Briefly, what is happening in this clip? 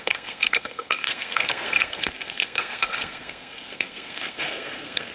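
Close-up handling noise.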